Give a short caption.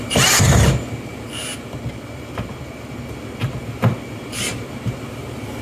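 Milwaukee Fuel brushless cordless drill driving screws into a wall in two bursts.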